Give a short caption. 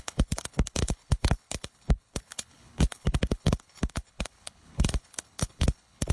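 Red Rhino Junebug novelty firework burning, setting off a rapid, irregular stream of sharp pops and crackles like miniature firecrackers, broken by a few brief lulls.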